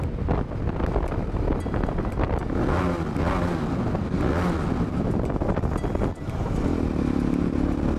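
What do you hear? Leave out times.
TVS Apache RR310's single-cylinder engine running through an aftermarket Akrapovic exhaust, revving up and easing off several times while riding inside an underpass tunnel.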